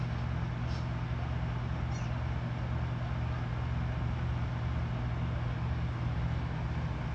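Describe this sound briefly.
Heavy diesel truck engine running steadily at a low, even pitch, with no revving.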